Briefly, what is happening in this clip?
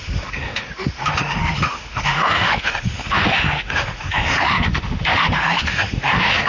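Small dog growling almost without a break as it goes for a cat held in someone's arms.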